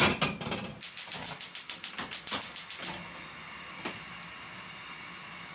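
A loud clatter, then a gas stove's igniter clicking rapidly, about ten clicks a second for some two seconds, until the burner lights and settles into a steady hiss of gas flame.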